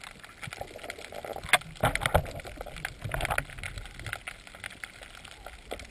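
Water sloshing and gurgling around a speargun-mounted action camera near the surface, with scattered sharp clicks and knocks, the loudest about two seconds in.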